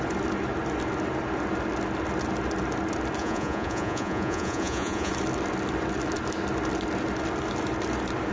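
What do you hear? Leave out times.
Salmon fillet sizzling and crackling on foil in a grill, with many small pops and a few louder spells of hissing, over a steady hum from the cooker.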